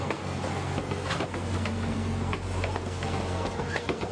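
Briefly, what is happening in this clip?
Steel passenger coaches of a steam excursion train rolling past close by: a steady rumble with dense clicking and clatter of wheels over the rail joints, and a few brief wheel squeals.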